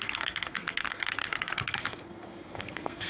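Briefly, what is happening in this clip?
Meletrix Zoom75 Tiga mechanical keyboard keystrokes.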